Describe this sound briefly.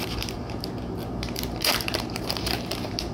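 Foil Pokémon booster pack wrapper crinkling as it is torn open by hand, in several short irregular bursts.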